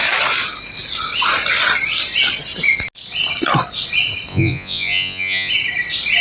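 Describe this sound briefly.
Steady high-pitched insect drone in tropical forest.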